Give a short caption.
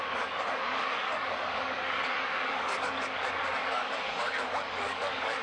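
Jet engines of a British Airways Airbus A350-1000 (Rolls-Royce Trent XWB turbofans) running steadily at taxi power as the airliner rolls close past.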